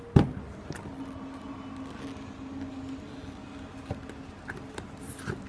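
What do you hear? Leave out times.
Handling noise from a leather sneaker and its cardboard insert being flexed and turned in the hands: scattered light taps and rubs.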